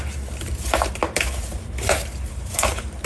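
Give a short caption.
A spoon tossing sauce-coated cauliflower florets in a plastic mixing bowl.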